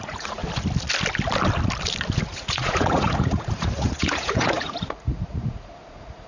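Wooden canoe paddle strokes: the blade swishing and splashing through lake water in a steady rhythm, about one stroke every one and a half seconds. The sound stops abruptly a little past four and a half seconds in.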